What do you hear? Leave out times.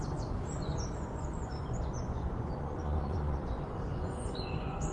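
Small birds chirping and trilling in short bursts throughout, over a steady low background rumble.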